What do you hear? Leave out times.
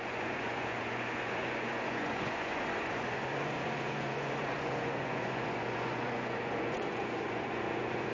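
Car engine and tyre noise heard from inside a moving car: a steady drone whose engine note steps down and back up a few times along the way.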